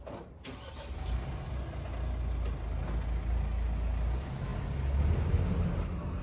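Delivery van's engine running with a low, steady rumble, over street noise.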